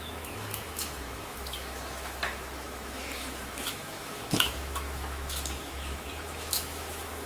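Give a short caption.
Close-up eating by hand: chewing and wet mouth clicks, with squelching of curry-soaked rice as fingers mix it and a boiled egg is bitten. Many sharp clicks throughout, over a low hum that comes and goes.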